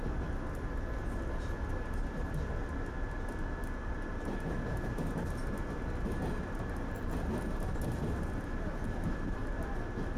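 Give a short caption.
Running noise of a JR Central 117 series electric train heard from inside the cab: a steady rumble of wheels and motors, with occasional clicks of the wheels over rail joints and points. A thin high whine sits over the rumble.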